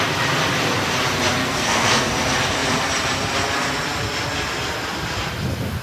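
Twin-engine jet airliner passing low overhead: loud, steady engine noise with a thin high whine from the engines.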